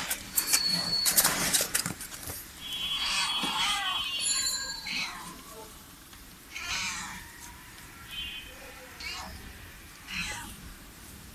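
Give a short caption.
Kittens about a month old mewing several times in short, high calls.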